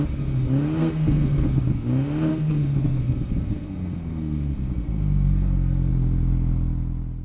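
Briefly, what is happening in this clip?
Exhaust of a 2018 BMW 430i's 2.0-litre turbocharged four-cylinder engine.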